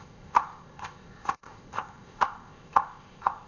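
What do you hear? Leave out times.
Kitchen knife chopping tomato and red onion on a wooden cutting board.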